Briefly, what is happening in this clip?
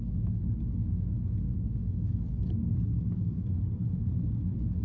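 Car driving at steady speed, heard from inside the cabin: a steady low rumble of engine and tyre noise.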